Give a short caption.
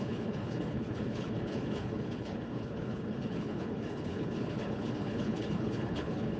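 Steady drone of a car ferry under way: engine and machinery hum with a rushing wind noise over the open bow deck, unchanging throughout.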